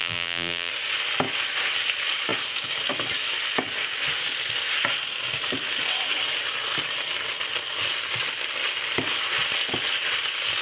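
Saltfish with peppers, onion and sweet corn sizzling steadily in a frying pan, stirred with a wooden spoon that knocks and scrapes against the pan every second or so.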